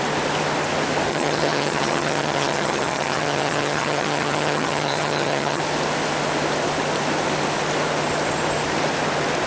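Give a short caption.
Steady rush of a shallow, clear river running over gravel riffles.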